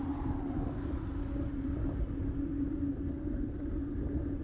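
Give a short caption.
Steady rumble of wind buffeting and tyre noise on a camera carried on a moving bicycle, with a constant low hum.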